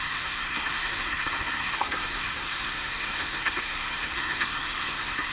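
Steady background hiss with a few faint light clicks, about two seconds in and again a few times after three and a half seconds, as an eyeshadow palette is handled.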